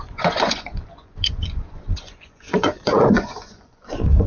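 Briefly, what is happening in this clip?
Close handling noise: irregular clicks, knocks and scrapes, with low rumbling between them, as live crabs are wrestled with.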